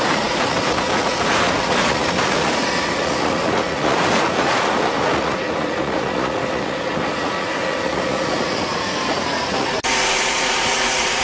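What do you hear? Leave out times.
Excavator engine and hydraulics running steadily as a hydraulic ditch-cleaning attachment works in a water-filled ditch, with a steady machine whine.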